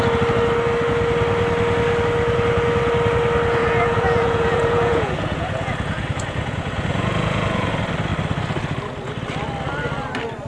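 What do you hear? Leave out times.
Royal Enfield Himalayan's single-cylinder engine running as the bike is ridden slowly, with a steady whine over the rumble.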